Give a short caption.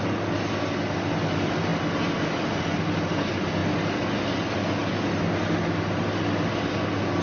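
Diesel engine of a long-reach demolition excavator running steadily under load, a low drone whose note steps up and down now and then, with faint crunching and clatter of concrete and rubble being broken.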